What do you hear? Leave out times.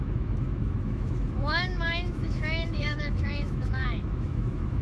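Car road and engine noise heard from inside the cabin while driving, a steady low rumble.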